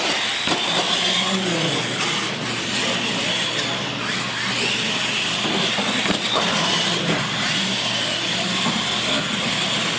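Two radio-controlled monster trucks racing flat out side by side, their electric motors and gear drives giving a steady high whine that fades near the end.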